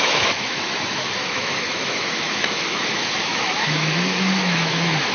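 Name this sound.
waterfall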